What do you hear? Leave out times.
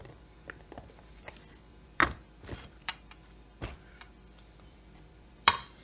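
Scattered clicks and knocks of chainsaw engine parts being handled and set down on a workbench.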